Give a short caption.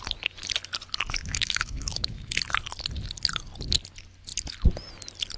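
Close-up wet mouth sounds of ASMR ear licking: rapid wet clicks and smacks.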